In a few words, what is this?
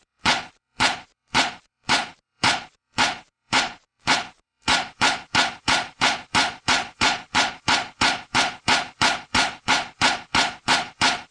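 knocking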